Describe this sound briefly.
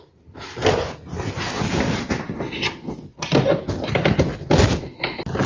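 Electrical wires being pulled and fed through a plastic junction box and panel knockout by hand: irregular scraping, rustling and light knocks.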